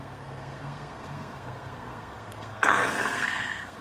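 A man's loud, breathy exhale after a swallow of champagne from a drinking horn, coming suddenly about three seconds in and fading over about a second. Before it there is only a faint low hum.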